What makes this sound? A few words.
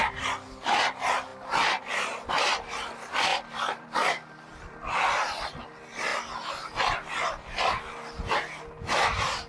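tiger nuts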